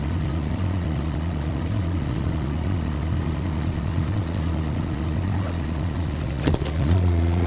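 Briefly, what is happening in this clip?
Motorcycle engine idling steadily while the bike stands still.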